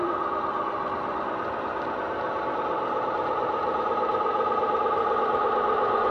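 Bachmann Class 43 Warship model's DCC sound decoder playing the diesel-hydraulic locomotive's engine sound through its small onboard speaker: a steady engine note with several layered tones, growing louder as the model approaches.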